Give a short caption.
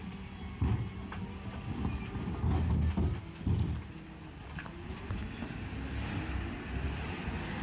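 Mercedes Econic bin lorry with a Geesink Norba MF300 body running at the kerb.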